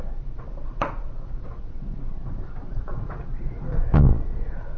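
Handling noise on a tabletop miniatures game: a couple of light clicks and taps of plastic pieces and tools, then one loud, deep thump on the table just under four seconds in.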